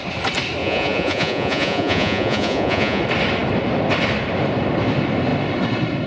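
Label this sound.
train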